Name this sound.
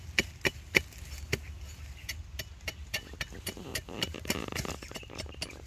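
tool strikes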